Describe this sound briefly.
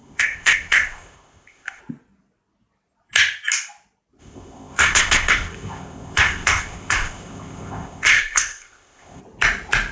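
Handheld embossing label maker (letter pliers) being worked.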